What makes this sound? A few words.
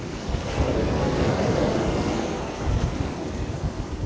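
ocean waves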